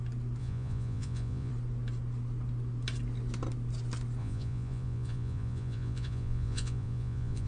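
Scattered small clicks and taps of chips being pried out of their IC sockets on a circuit board, with a louder cluster of clicks about six and a half seconds in, over a steady low hum.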